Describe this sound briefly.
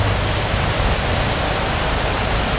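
Backyard songbirds calling.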